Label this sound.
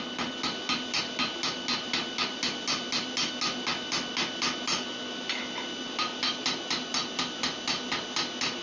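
hammer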